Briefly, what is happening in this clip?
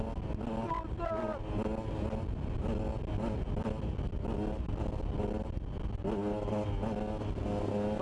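KTM 125 two-stroke motard engine revving hard while the bike is held up on its back wheel in wheelies. Its pitch climbs and drops again and again as the throttle is worked.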